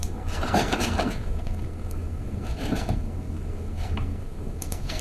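A few faint computer mouse clicks, scattered through a pause in the talk, over a steady low hum.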